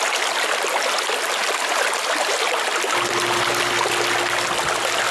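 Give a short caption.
Steady rush of running water with trickling.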